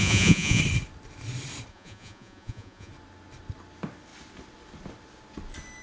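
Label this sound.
RC car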